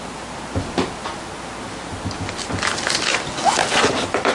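Packing tape on a cardboard box being cut and scraped at, a run of short scratchy, crinkling strokes that starts a little past halfway and grows busier toward the end, after a couple of faint clicks.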